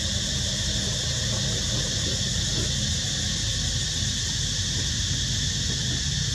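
Steady high-pitched insect chorus, even and unbroken, with a low rumble underneath.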